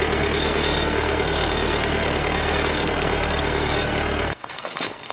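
An engine idling steadily, cutting off abruptly about four and a half seconds in. Quieter scattered clicks and rustling follow.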